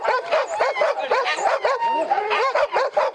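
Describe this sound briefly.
Many dogs barking at once, a dense overlapping din that goes on without a break.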